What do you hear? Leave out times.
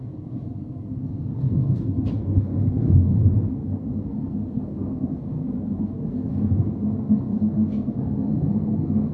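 Cabin noise of a Class 700 Desiro City electric train running through a tunnel, heard from inside the carriage.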